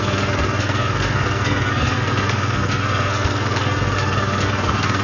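Small engine of a motorized disinfectant fogging machine running steadily, a loud even drone with a faint regular ticking, spraying disinfectant fog.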